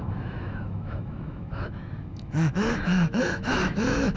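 A person gasping in short, rapid voiced breaths, about three a second, each rising and falling in pitch. The gasps start about halfway in, after a quiet low hum.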